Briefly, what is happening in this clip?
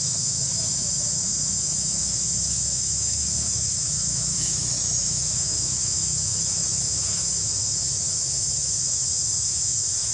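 A steady, high-pitched insect drone in the surrounding forest, over a low background rumble.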